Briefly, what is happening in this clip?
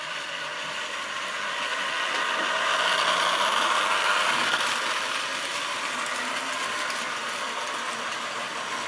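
Model railway trains running on the layout.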